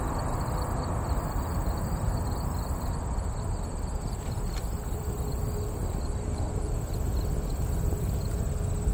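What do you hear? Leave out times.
Insects chirping in a fast, even repeating rhythm, with a steady high buzz, over a steady low rumble.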